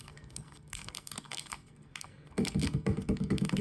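Small foil blind-bag pouch crinkling and crackling in the fingers as it is pulled at and twisted in an attempt to tear it open. The pouch resists tearing. The crackles are sparse at first, then turn loud and dense about two and a half seconds in.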